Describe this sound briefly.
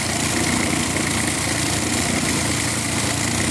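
Portable petrol-engined abrasive rail cutter running flat out, its disc grinding steadily through a steel rail.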